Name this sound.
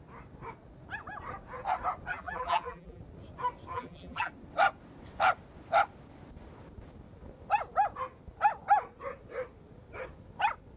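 dog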